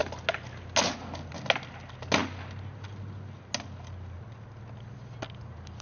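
Rattan practice swords striking shields and armour in SCA heavy sparring: a run of sharp cracks and knocks at uneven intervals, loudest between a half and two and a half seconds in, over a steady low hum.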